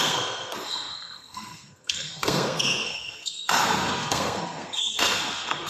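Badminton rally: about four sharp racket hits on the shuttlecock, roughly a second and a half apart, each ringing out in the large hall, with sneakers squeaking briefly on the wooden court floor between hits.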